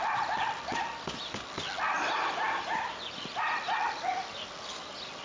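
Several light knocks and clicks as a beehive's cover is lifted off and set aside, with a dog barking several times.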